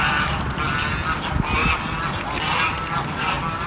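Waterfowl at a park calling: several short calls in quick succession.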